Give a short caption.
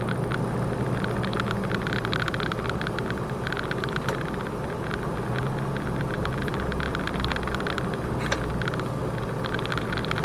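A truck's diesel engine running steadily with tyre and road noise, heard from inside the cab while driving.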